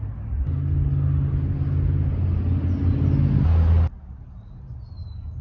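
A motor running nearby, a low steady hum that cuts off abruptly about three and a half seconds in, leaving faint outdoor background noise.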